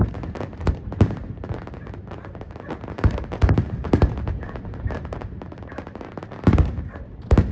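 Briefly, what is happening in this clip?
Aerial fireworks display.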